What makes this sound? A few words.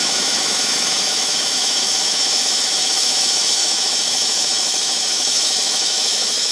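steam locomotive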